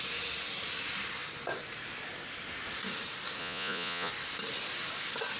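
Fried rice sizzling in a hot wok as sauce is poured in, then a spatula scraping and clicking against the wok as the rice is stir-fried. The sizzle is strongest at the start, and the clicks come every half second to second from about one and a half seconds in.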